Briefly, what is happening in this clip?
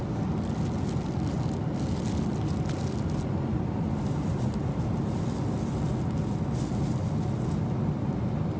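Steady low drone inside the economy cabin of a four-engine Boeing 747-400 in cruise: engine and airflow noise.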